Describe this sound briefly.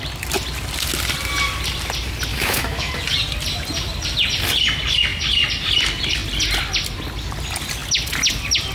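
Catfish writhing in shallow mud and water, with scattered sharp wet smacks as they flop against each other.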